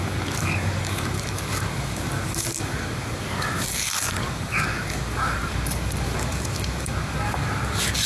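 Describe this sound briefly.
Kitchen knife cutting raw pork ribs on a wooden chopping block: a few separate short cutting and handling sounds.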